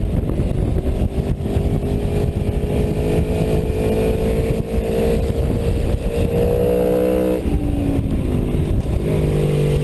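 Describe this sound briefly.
Aprilia Tuono V4's V4 engine at high revs on track, heard from a camera mounted on the bike.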